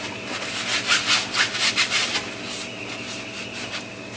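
Shop rag rubbing and wiping grease and grime off the steel spindle of a 14-bolt axle housing, a quick run of back-and-forth strokes about a second in that then goes fainter.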